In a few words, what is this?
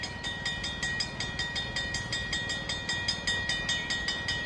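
crossing bell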